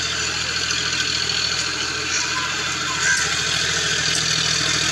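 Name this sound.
engine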